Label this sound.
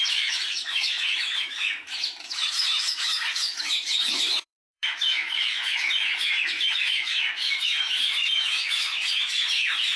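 birds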